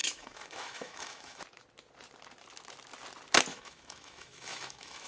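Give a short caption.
Plastic courier mailer bag crinkling and tearing as it is cut and pulled open by hand.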